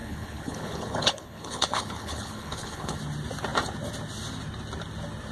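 A few soft clicks and taps of objects being handled and moved about while something is searched for, over faint room noise.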